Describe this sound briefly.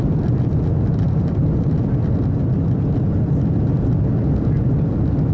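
Cabin noise inside a JR L0 series maglev train running magnetically levitated at 500 km/h through a tunnel: a loud, steady low rumble that holds even throughout.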